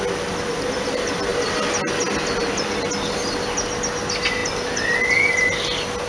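Outdoor background of steady hiss and a low steady hum, with a run of short, high chirps at about three or four a second from about one and a half to four and a half seconds in, then one short call that rises and falls near the end.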